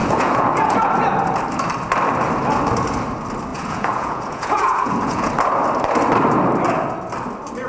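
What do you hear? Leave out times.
Rattan swords and polearms knocking against helmets, armour and shields in SCA armoured combat sparring: many quick, irregular hard knocks, with people talking in the background.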